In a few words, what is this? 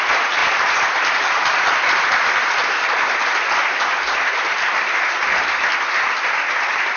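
crowd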